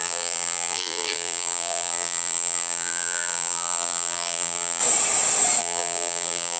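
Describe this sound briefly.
Steady high-pitched insect drone from the surrounding vegetation.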